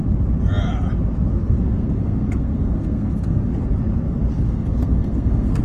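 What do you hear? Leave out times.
Semi truck's diesel engine running steadily, heard from inside the cab while the truck rolls slowly along a street.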